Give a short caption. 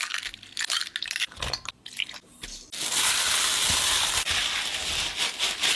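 Scattered clinks and taps of cookware.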